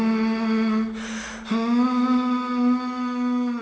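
A man humming one long, steady low note, stopping about a second in for a short breath and then picking the note up again slightly higher.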